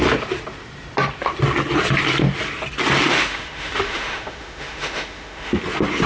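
Clear plastic packaging crinkling and a cardboard box being handled, in irregular rustles with scattered knocks and clicks.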